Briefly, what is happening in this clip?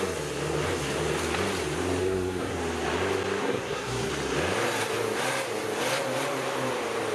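Off-road 4x4 truck engine revving up and down under load as it works through deep mud, with spectators shouting over it.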